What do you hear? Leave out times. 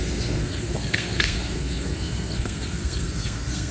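Outdoor rural ambience: a steady high hiss with scattered bird chirps.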